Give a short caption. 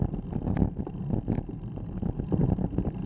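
Road bicycle climbing slowly up a steep grade, heard through a handlebar-mounted action camera: a steady low rumble with frequent irregular clicks and rattles.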